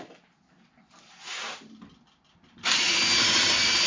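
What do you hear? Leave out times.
Cordless drill boring countersink holes into pine strips for screw heads, run in three short bursts of steady whine.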